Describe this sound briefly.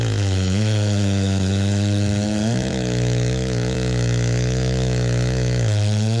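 Holzfforma G660 two-stroke chainsaw with an aftermarket Bulletproof Performance dual-port muffler.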